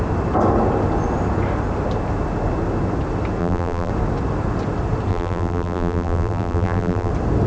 night ambience in Riga, Latvia - night ambience in Riga
sounds from the harbor area at night